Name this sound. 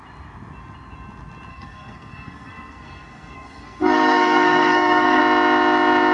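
train horn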